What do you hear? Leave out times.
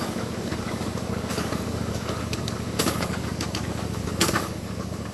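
Miniature ride-on train running steadily: a continuous low engine hum with a few sharp clacks.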